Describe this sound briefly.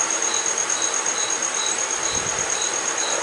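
Insects trilling.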